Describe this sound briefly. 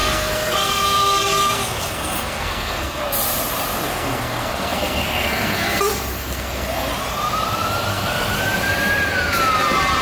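Heavy trucks rolling past with their diesel engines running, while horns are sounded.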